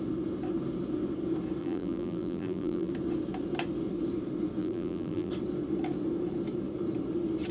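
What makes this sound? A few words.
cricket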